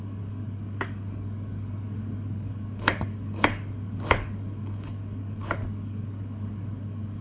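Kitchen knife knocking on a wooden cutting board while cutting an onion: five sharp chops, three of them close together in the middle. A steady low hum runs underneath.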